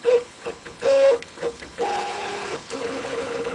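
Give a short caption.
Stepper motors of a RepRap-style 3D printer whining as the print head travels and lays down plastic. The tone shifts pitch with each short move and breaks off in brief pauses, with a couple of short, louder notes.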